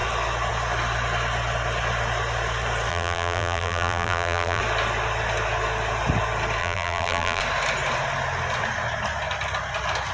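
Bucyrus dragline's engine running steadily as the machine works, with a single low thump a little past halfway and the engine note shifting about seven and a half seconds in.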